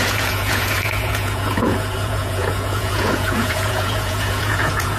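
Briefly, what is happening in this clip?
Water sloshing inside a clear plastic bag as it is handled.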